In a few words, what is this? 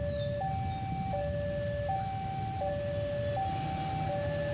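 level-crossing alarm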